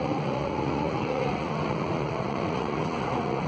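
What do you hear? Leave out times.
Inside the cabin of a Scania K280 city bus under way: its Scania DC09 five-cylinder diesel and ZF Ecolife automatic gearbox running, over steady road noise.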